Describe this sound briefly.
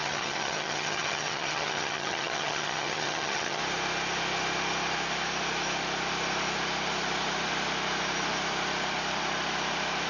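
Portable bandsaw sawmill's engine running steadily at a constant speed, driving the band blade.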